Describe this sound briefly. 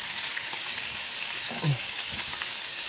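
Salmon steaks sizzling steadily in oil in a hot frying pan, with a few light knocks and scrapes of tongs against the pan as the pieces are turned.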